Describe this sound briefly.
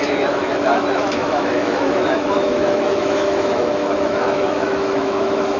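Passengers chattering aboard a Venetian vaporetto water bus, over the boat engine's steady hum.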